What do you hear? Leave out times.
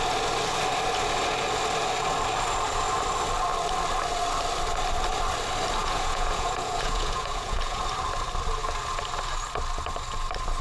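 Motorcycle engine running while riding, heard from on the bike, with wind rushing over the microphone. A few sharp knocks stand out.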